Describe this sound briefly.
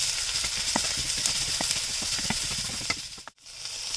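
A knife chopping coriander leaves on a wooden board: quick, uneven taps.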